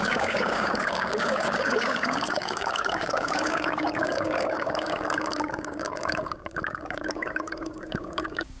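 Underwater sound of a lake heard by a submerged action camera: a muffled, churning rush of water and bubbles. It cuts off abruptly about a second before the end, where a few steady tones begin.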